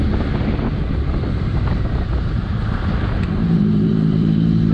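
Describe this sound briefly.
Motorcycle engine heard on board while riding, climbing in pitch under acceleration several times and dropping back as gears change, with wind rushing past.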